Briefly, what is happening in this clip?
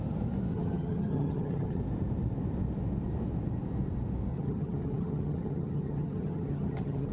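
Airbus A330-200 heard from inside the cabin during the takeoff roll.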